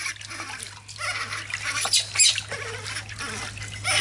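Water sloshing and splashing in a plastic basin as a baby monkey is washed by hand, with two short sharp sounds a little after two seconds in.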